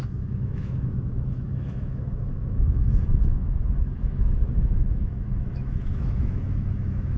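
Off-road 4x4 driving on a rough trail: a steady low engine and tyre rumble that grows louder about two and a half seconds in.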